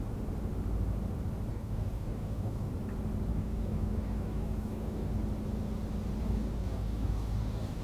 Berlin: Vermessungspunkt Friedel- / Pflügerstraße - Klangvermessung Kreuzkölln ::: 08.09.2010 ::: 01:57